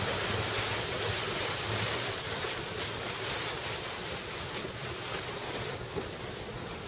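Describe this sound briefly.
Wind on the microphone and water rushing past a moving boat.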